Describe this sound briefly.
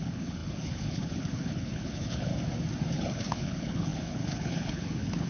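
Steady low wind rumble on the microphone.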